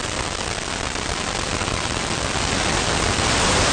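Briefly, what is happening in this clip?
Dozens of video soundtracks layered on top of one another and sped up, blended into a loud, distorted wall of hiss-like noise with no distinct voice or tune.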